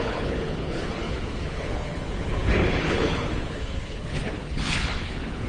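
Constant rumble of wind and road noise on a bicycle-mounted action camera's microphone, with brief hissing surges about halfway through and again near the end.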